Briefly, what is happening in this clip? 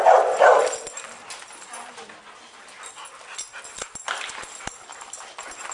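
Dog barking in play, in quick runs of short barks with pauses between.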